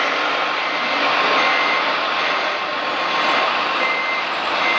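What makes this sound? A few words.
reversing beeper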